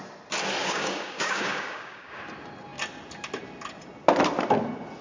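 Cordless impact wrench hammering in two bursts of about a second each as it works a nut loose; the nut is not seized and comes off easily. A couple of loud metal clunks follow near the end.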